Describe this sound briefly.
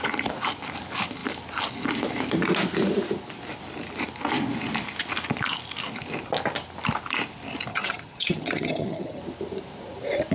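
Close-miked biting and chewing of a crusty pollock roe baguette: many sharp crackling crunches of crust, with softer wet chewing sounds between them.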